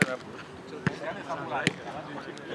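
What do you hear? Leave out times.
Footballs being kicked: about five sharp thuds at irregular intervals.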